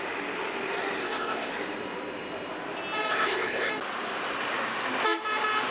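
A vehicle horn blares for about a second over steady road traffic, then gives a short sharp toot about two seconds later, as a truck's engine passes close by.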